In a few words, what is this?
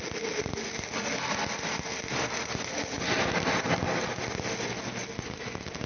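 welding arc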